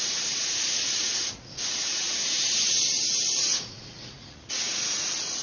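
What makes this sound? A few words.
airbrush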